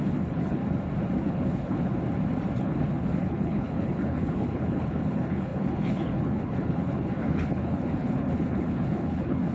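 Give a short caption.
Steady cabin noise inside a Boeing 737-800 in flight: the hum of its CFM56 turbofan engines and the rush of air over the fuselage, low-pitched and unchanging.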